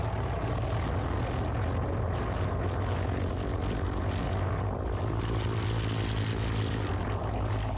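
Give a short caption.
High-pressure drain jetter running steadily, its water jet hissing as it blasts into a stormwater pipe to cut out blocking tree roots.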